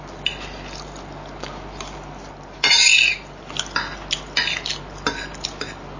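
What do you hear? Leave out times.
Metal fork clinking and scraping on a plate as it scoops up chow mein noodles, with mouthfuls being eaten in between.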